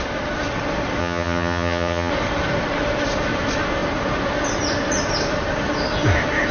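An insect buzzing as a steady, even hum, with a few short high chirps about four and a half seconds in.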